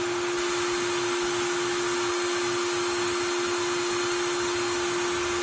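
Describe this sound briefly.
Cordless impact wrench running on a tractor's rear wheel nuts to loosen them.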